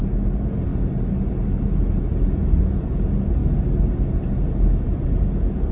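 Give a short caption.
Car driving through city streets: low, steady engine and road rumble, heard from inside the car.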